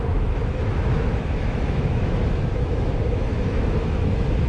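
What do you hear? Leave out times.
Steady wind rush and road noise on a bicycle-mounted action camera while riding on asphalt.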